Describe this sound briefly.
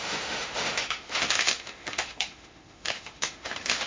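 A crumpled paper slip being rummaged for and unfolded by hand.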